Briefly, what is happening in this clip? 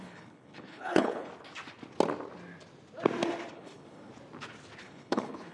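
Tennis rally on clay.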